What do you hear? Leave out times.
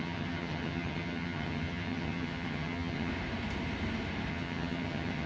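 Steady rumble of a GO Transit commuter train rolling slowly into a station, heard from inside the passenger coach.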